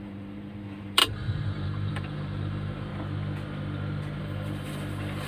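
Refrigerator humming steadily; a sharp click just over half a second in, then a deeper, louder hum sets in and runs on, as when the fridge's compressor starts.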